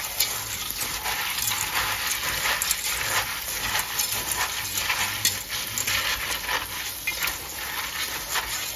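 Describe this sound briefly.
Kitchen sink sprayer running onto dried pinto beans in a stainless steel colander while a hand stirs them, the beans clicking and rustling under the spray.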